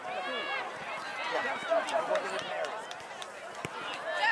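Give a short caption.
Overlapping, indistinct shouts and calls from youth soccer players, coaches and sideline spectators, with no clear words.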